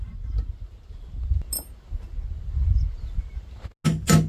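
Two sharp metal strikes near the end: the back of a machete blade hammering a nail held on a thin metal strip laid on a wooden block, punching a hole in the strip. Before them, a low rumble and a brief high chirp about a third of the way in.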